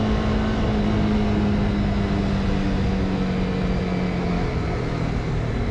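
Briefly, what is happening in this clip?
Honda CB300R's single-cylinder engine riding along, with wind and road noise.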